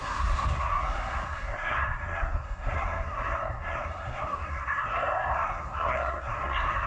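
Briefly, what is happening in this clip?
A pack of beagles baying on a rabbit's trail while running it, with several voices overlapping in a steady chorus.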